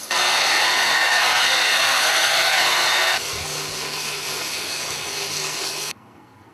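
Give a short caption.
Shower running, water spattering unevenly.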